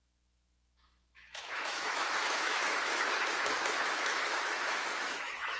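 A church congregation applauding: the clapping breaks out about a second in, holds steady, and starts to die down near the end.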